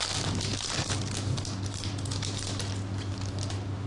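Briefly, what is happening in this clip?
Foil wrapper of a Panini Contenders basketball card pack being torn open and crinkled by hand.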